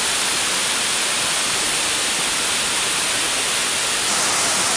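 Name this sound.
waterfall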